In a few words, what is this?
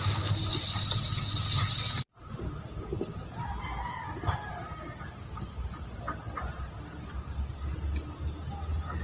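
frying oil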